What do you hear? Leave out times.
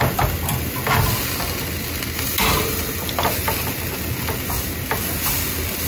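Metal tongs clicking and tapping against a stainless-steel wire grill basket as pieces of marinated chicken are laid on an electric grill, over a faint sizzle.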